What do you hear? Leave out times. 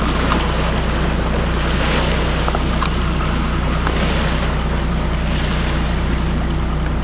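Steady low hum under a light wash of wind and water, with a few faint clicks.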